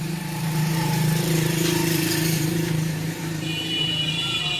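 An engine running with a steady low drone, swelling louder about a second in and easing off after about three seconds. A brief high-pitched tone sounds near the end.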